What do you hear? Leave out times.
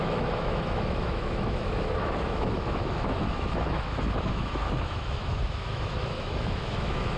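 Yamaha XMAX scooter's single-cylinder engine running steadily while riding at speed, under heavy wind and road noise.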